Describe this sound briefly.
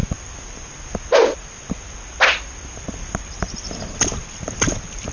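Catfish clonk struck on the water surface to call catfish.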